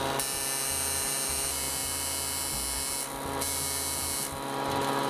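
Table saw running with a two-tooth blade, chopping silicon bronze welding wire pushed in by a motorized wire feeder. It makes a steady whine, with a harsher high hiss coming and going. Near the end it winds down, falling in pitch.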